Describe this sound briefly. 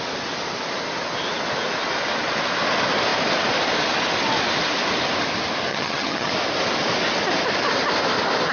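Ocean surf breaking and washing up the beach: a continuous rushing that swells and eases.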